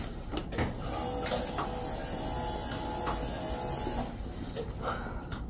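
Electric hospital bed motor running steadily for about three and a half seconds as the backrest reclines, with a couple of sharp clicks as it starts.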